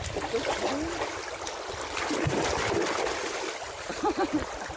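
Shallow creek rushing over stones, with a German Shepherd wading and splashing through the water; the splashing is loudest about two to three seconds in.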